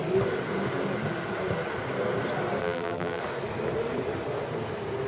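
LEGO electric motors and gear mechanisms running steadily, a continuous mechanical whir and rattle.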